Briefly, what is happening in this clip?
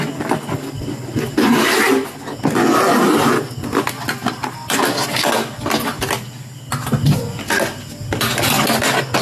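Hands handling plastic doll toys and their packaging: irregular rustling bursts broken by light clicks and taps.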